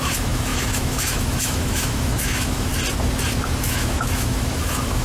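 Supply SE single-edge safety razor scraping through lathered stubble on the cheek in short repeated strokes, about two or three a second; faint, and not very noisy.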